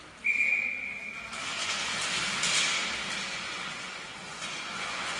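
A referee's whistle blown once, a single steady shrill tone lasting about a second, followed by a steady hiss of noise from play.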